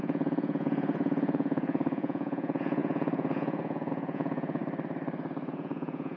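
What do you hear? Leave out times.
Honda CB400SS motorcycle's single-cylinder engine idling steadily while the bike stands still.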